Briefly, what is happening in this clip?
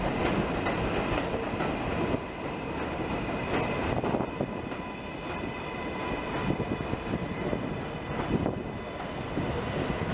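New York City Subway R188 cars running on the elevated steel structure: a continuous rolling rumble and clatter of wheels on rails, with high wheel squeal that comes and goes.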